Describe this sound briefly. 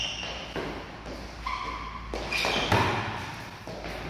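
Irregular slaps and thuds of forearms and hands clashing in fast Wing Chun chi sao sparring, mixed with footfalls and brief high squeaks of shoe soles on a wooden floor, echoing in the room.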